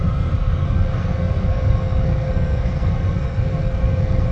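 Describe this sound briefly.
Lennox EL296 gas furnace running on its low stage: a steady hum and rumble from the draft inducer motor.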